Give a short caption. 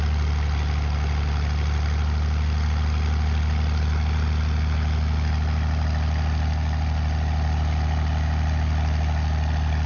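Continental O-470-J flat-six aircraft engine of a Cessna 180, run uncowled at low power on its first run with a new Power Flow exhaust, turning the propeller.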